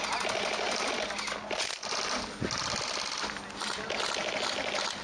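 Airsoft electric rifle firing a string of short full-auto bursts, a fast even mechanical rattle.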